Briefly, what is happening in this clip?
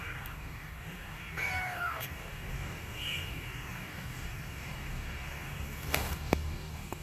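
A cat meowing.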